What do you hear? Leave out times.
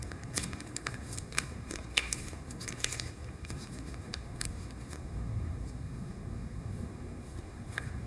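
Plastic piping bag crinkling and crackling as it is squeezed and wrung to push slime out.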